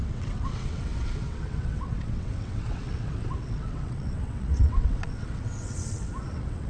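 A bird calls a short, slightly rising note over and over at an even pace, about every second and a half, over a low background rumble. A brief burst of high chirping comes about six seconds in.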